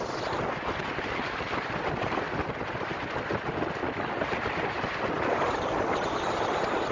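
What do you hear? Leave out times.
Wind buffeting the microphone of a bass boat running at speed over choppy water, over the rush of water and the drone of the boat underway.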